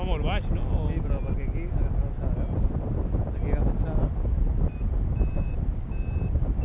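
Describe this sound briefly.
Wind buffeting the microphone in flight under a tandem paraglider, with a variometer beeping in runs of short high beeps whose pitch creeps upward, the sign of rising air.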